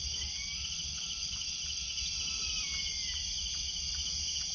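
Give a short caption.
Steady chorus of night insects and crickets.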